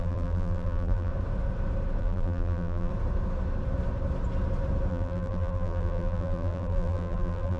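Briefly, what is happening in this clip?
Volvo semi-truck driving at a steady speed: a constant low engine and road rumble with a steady hum over it.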